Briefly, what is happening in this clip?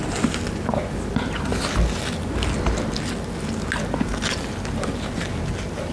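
Ripe watermelon being scooped with a metal spoon and munched: irregular soft wet scrapes, small clicks and chewing.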